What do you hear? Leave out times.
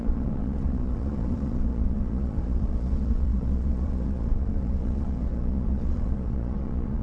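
Engine and tyre noise of an emergency vehicle on a blue-light run, heard from inside the cabin: a steady low rumble.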